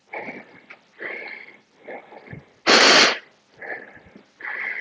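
A man breathing hard while recovering from a set of weighted squats: a run of short breaths about once a second, with one loud, forceful exhale about three seconds in.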